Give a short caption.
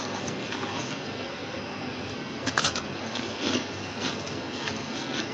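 Biting and chewing a disk of freezer frost: crisp, icy crunches, some single.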